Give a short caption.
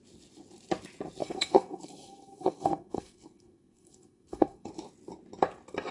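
Plates clinking and knocking on a stone countertop, about half a dozen times with short ringing.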